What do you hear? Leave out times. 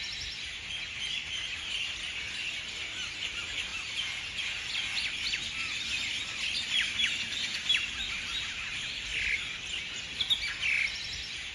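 Birds chirping and calling in a dense, continuous chatter, with a few louder single calls standing out now and then.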